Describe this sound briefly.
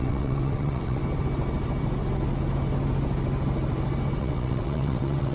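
Light helicopter's engine and rotor running on the pad, heard from inside the cabin: a loud, steady, unchanging low hum.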